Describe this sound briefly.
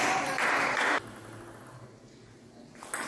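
Table tennis ball clicking sharply back and forth off the bats and table in fast rallies, echoing in a large hall.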